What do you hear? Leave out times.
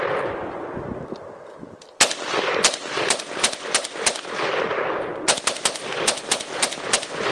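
AK-pattern pistol firing four strings of rapid shots.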